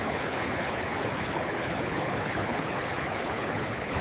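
Flowing water of a stream or small waterfall: a steady, even rush. A low rumble comes in near the end.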